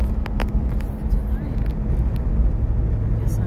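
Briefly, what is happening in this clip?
Steady road noise heard inside a car cruising on a highway.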